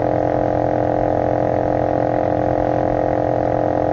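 A steady hum of several held tones that stays even and unchanged throughout.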